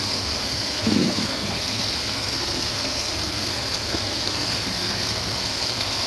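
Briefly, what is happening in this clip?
Chopped tomatoes, onions and garlic frying in oil in a pan, a steady sizzle.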